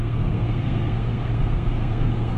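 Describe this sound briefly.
Busan Metro 2000 series subway car running at speed, heard from inside the car: a steady low rumble of wheels and running gear.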